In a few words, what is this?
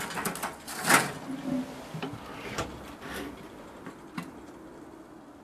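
firewood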